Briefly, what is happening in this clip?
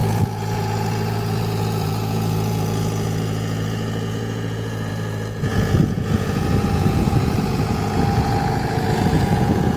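Mahindra diesel tractor engine running steadily under load as it pulls a peanut seed drill, heard in several short takes cut together.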